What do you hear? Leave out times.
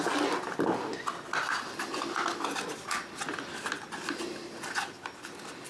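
Irregular small plastic clicks and rustles of handling: Wago lever connectors and their wires being pressed into the compartments of a plastic Wago junction box, the cables shifting against it.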